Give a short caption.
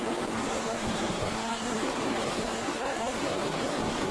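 Steady rush of a flowing river.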